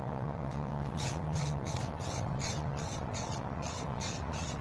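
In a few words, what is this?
spray can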